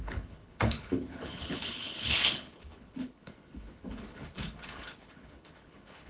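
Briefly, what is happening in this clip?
Knocks and thumps of a barn owl taking off from and landing on furniture and a perch, with wing flaps on landing.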